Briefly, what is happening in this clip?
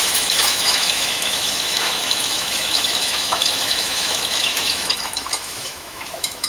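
Miele Navitronic front-loading washing machine taking in water for the prewash: a steady hiss of water spraying through the inlet into the drum and onto the laundry.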